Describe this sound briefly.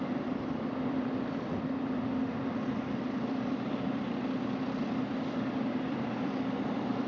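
Three non-turbocharged EMD GP38-2 diesel locomotives with 16-cylinder EMD 645 engines working flat out in run eight up a stiff grade, screaming, with a steady low drone.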